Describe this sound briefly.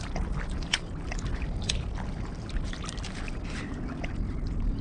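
Steady low rumble of wind on the microphone with water lapping at the shore, and scattered faint clicks and rustles as a hooked fish is handled on the ground.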